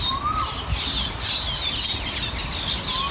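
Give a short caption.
A chorus of birds chirping without a break in the tree canopy.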